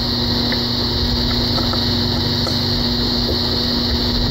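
A few faint, sharp clicks of a steel lock pick working the pins inside a brass pin-tumbler lock cylinder while tension is held on the core, over a low steady hum. This is single-pin picking feedback as the pins are set, where T-pins are suspected.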